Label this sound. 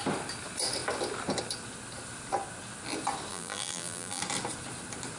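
screwdriver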